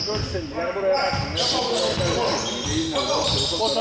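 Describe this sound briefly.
Basketball being dribbled on a wooden gym floor during a game, with players' and bench voices calling out in the echoing hall.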